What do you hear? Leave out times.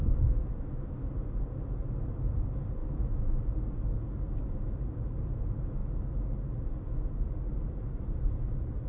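A car driving.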